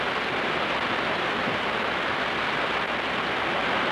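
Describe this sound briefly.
Steady rain: a continuous even hiss of rainfall.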